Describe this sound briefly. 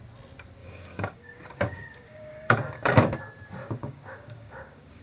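A handful of sharp knocks and clatter from a pine board and a steel framing square being handled on a concrete workbench.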